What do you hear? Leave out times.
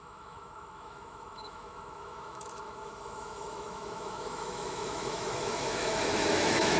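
Regional passenger train of MDVC coaches with an FS D.445 diesel-electric locomotive passing at speed.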